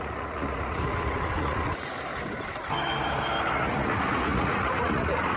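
Ashok Leyland dumper truck's diesel engine running as the truck is eased along, the sound changing character about one and a half seconds in, with a short high beep about two and a half seconds in.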